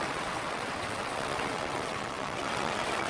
恆春鎮砂島, Pingtung County - Tide
On the coast, Sound of the waves, Birds sound, traffic sound
Zoom H2n MS+XY